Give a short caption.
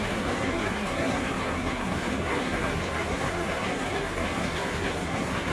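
A tractor-driven groundnut shelling machine (decorticator) running steadily, with the tractor engine's even drone under the machine's constant mechanical noise.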